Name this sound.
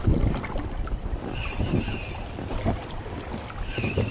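water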